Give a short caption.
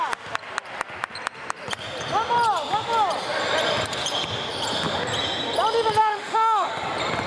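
Basketball shoes squeaking on a hardwood court again and again throughout.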